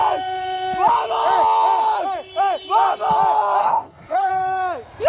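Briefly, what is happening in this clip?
A group of men shouting and chanting together in celebration: loud, drawn-out cries with short overlapping yells between.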